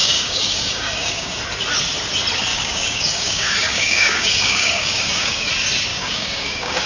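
Birds at a nesting colony chirping and calling: scattered short notes over a steady high hiss of background chatter.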